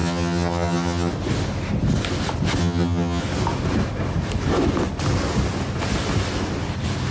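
Household iron sliding and rubbing back and forth over denim on an ironing board, in faint, irregular strokes, pressing iron-on seam tape to bond the seam.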